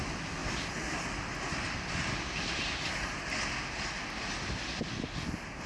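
Freight train wagons rolling away on the rails: a steady rumble of wheels on track that slowly fades, with one sharp clank a little past four and a half seconds in.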